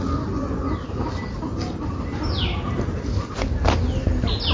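Outdoor rural ambience: a steady high-pitched insect drone, with short bird calls falling in pitch about halfway through and again near the end, and a few faint clicks.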